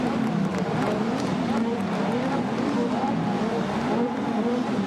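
A lineup of supercars revving their engines in place all at once, many overlapping revs rising and falling in pitch again and again into one continuous loud din.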